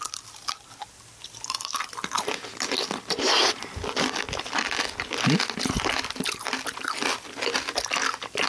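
Close-miked crunching and chewing of Kyoho grape tanghulu: the hard candied sugar shell cracks in many quick crackles as it is bitten and chewed, with a brief low hum from one of the eaters near the middle.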